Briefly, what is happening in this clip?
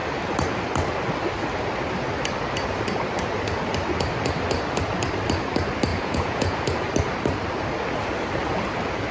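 Steady rush of a shallow river.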